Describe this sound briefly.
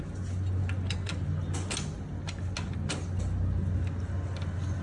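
Scattered sharp metal clicks and taps of hand tools working on an opened motorcycle clutch assembly, over a steady low engine hum from another running vehicle.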